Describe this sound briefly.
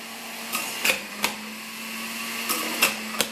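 Centrifugal electric juicer running with a steady motor hum, with sharp knocks and clatters as apple chunks are dropped into the chute and hit the spinning cutter.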